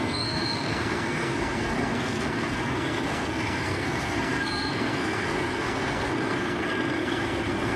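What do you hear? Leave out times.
Pair of Crossrail BR 186 (Bombardier TRAXX) electric locomotives passing at the head of an intermodal container freight train.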